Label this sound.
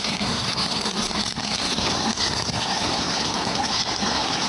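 frying pan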